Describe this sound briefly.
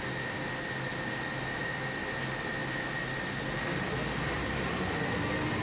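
Cabin noise inside a moving Zhong Tong articulated city bus: a steady rumble of engine and road with a constant high whine.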